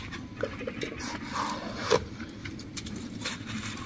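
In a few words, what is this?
trowel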